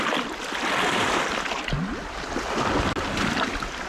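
Sea waves washing and splashing over rocks at the water's edge.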